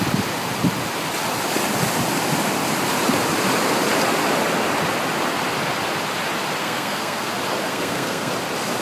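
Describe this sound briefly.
Small surf breaking and washing up a sandy beach: a steady hiss that slowly swells and eases as the waves come in.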